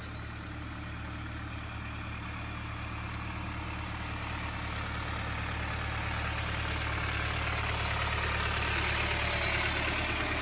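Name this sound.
tractor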